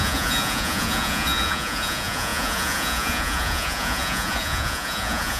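Bull-driven Persian wheel (rehat) turning. Its bucket chain and gearing give a low, uneven rumble with irregular knocks, over faint splashing of water pouring from the buckets and a few short, faint high squeaks.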